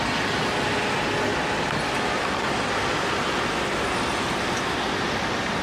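Steady hiss of city traffic on wet roads and rain, with one short sharp click about one and a half seconds in.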